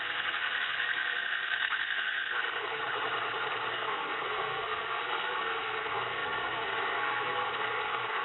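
Small metal lathe running steadily with a whirring hum and a high whine while its cutting bit takes a very light pass, about half a thousandth, turning down a steel shaft.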